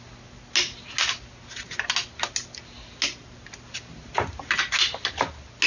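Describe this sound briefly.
Sharp metallic clicks from a torque wrench and socket on the ARP head-stud nuts of a Ford 302 V8's cylinder head, as each nut is re-checked at 27 foot-pounds. The clicks come singly at uneven intervals.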